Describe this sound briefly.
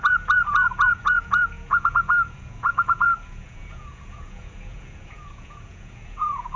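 Zebra dove (local perkutut) cooing.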